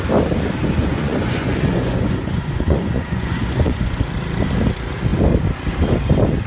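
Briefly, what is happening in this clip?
Road traffic heard while riding a motorbike through city streets: a steady low rumble of engine and wind noise.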